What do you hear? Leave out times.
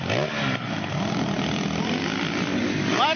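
Motocross dirt bike engines running around the track, their pitch rising and falling repeatedly as the riders work the throttle, with people's voices mixed in.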